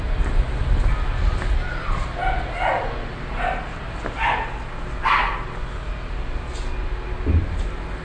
Cuenca, Cuenca, España - #SoundwalkingCuenca 2015-11-27 A soundwalk through the San Antón Quarter, Cuenca, Spain
A soundwalk through the San Antón quarter, Cuenca, Spain.
Luhd binaural microphones -> Sony PCM-D100.